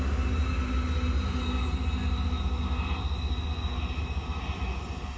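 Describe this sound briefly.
A BNSF freight train's GE diesel locomotives (ES44C4s and a C44-9W) pass close by with their engines running, and steady high-pitched wheel squeal on the curve.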